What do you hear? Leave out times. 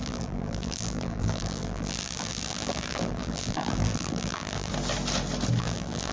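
Pattern paper being handled: sheets rustling and sliding.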